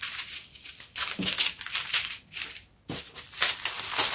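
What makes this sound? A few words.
plastic bag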